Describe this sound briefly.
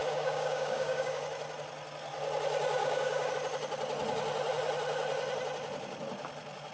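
Small metal lathe running, turning a cast aluminium pillow block down to size.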